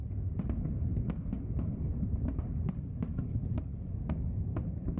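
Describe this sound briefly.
Fireworks display: a dense low rumble of bursting shells with many sharp cracks and crackles packed close together, without a pause.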